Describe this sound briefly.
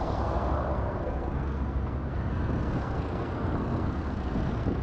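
Steady rumbling noise of riding a mountain bike on a dirt trail: wind over the microphone and tyres rolling on sand and dirt.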